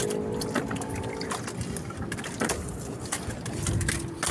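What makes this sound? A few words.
fish trap handling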